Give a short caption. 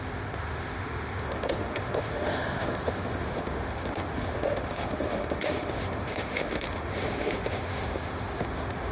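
Cardboard boxes being handled and opened: scattered sharp knocks and clicks.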